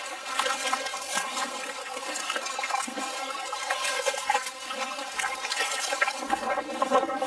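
Water rushing and splashing close against the hull of a plastic kayak as it is paddled along, with spray thrown onto the deck right by the microphone.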